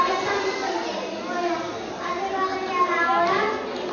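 A crowd of young children chattering and calling out together, many voices overlapping with no single speaker standing out.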